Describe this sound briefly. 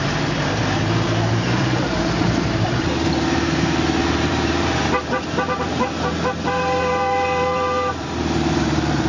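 A 4x4's engine running as it drives over a rough, muddy dirt track, its pitch rising and falling as the driver works the throttle.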